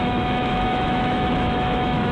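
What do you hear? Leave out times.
Beta 1400 RC model airplane's motor and propeller running steadily, heard from a camera on board, over a rushing wind noise.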